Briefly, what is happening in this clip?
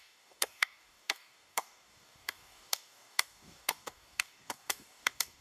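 Two hatchets chopping at wooden stakes held upright against a log.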